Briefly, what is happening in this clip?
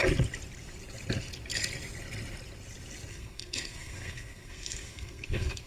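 Sea kayak paddling: water trickling and splashing off the paddle blades with each stroke, at an irregular pace. A few strokes are louder.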